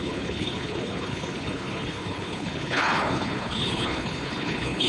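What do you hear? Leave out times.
A heavy vehicle engine running steadily, with a few brief sharp knocks.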